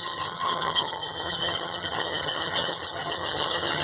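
Granulated sugar poured in a steady stream from a container into a nonstick pan of water: a continuous grainy, hissing patter of falling granules.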